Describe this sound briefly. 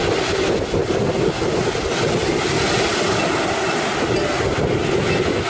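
Wind rushing over the microphone and surf breaking on the shore, a steady loud rush throughout, with a ukulele being played faintly underneath.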